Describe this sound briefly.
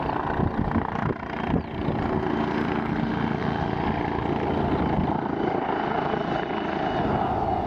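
Bölkow Bo 105 helicopter flying a display pass, its rotor beating rhythmically over the steady turbine noise.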